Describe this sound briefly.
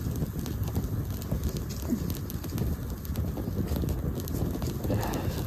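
Small campfire of dry twigs and grass crackling.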